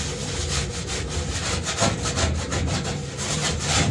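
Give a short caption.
Quick, continuous scraping and rubbing strokes by hand at a stovetop.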